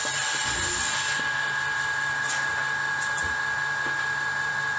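Steady hum with a thin high whine throughout. Over it come a few soft low sounds about a second in and again about three and a half seconds in, as smoke is drawn through a hookah's water base and then exhaled.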